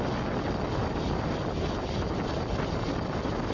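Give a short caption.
Steady rush of wind buffeting the microphone of a camera on a road bike moving at speed, with road noise underneath.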